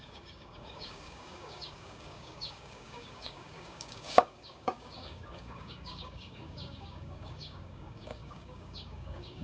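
Chickens clucking in the background, with short high chirps repeating throughout; two sharp knocks about four and four and a half seconds in.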